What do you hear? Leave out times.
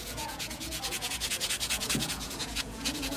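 Handheld nail sanding block rubbed rapidly back and forth over long acrylic nails. It makes a steady, fast rasping scrape of many short strokes, shaping and smoothing the acrylic.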